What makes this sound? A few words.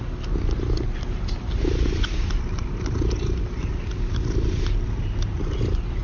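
cat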